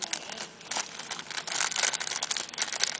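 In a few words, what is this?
paper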